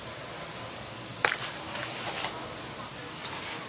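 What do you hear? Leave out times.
A few faint, scattered clicks and taps from a small sound card with pads and buttons as it is handled, over a quiet room.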